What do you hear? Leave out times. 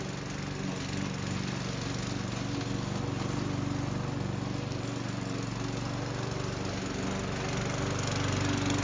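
Petrol walk-behind rotary lawn mower running steadily as it cuts grass, a close, loud engine hum.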